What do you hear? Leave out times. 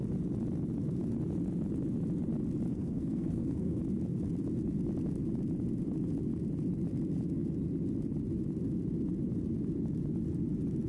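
Jet airliner's engines and rushing air heard from inside the passenger cabin during takeoff and the initial climb: a loud, steady, deep rumble.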